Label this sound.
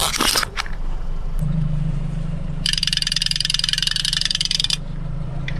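wind-up toy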